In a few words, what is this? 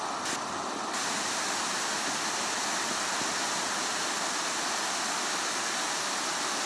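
river rapids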